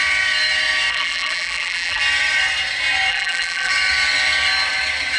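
Model Amtrak diesel locomotive running past on a model railroad layout, its small electric motor and gears whirring steadily.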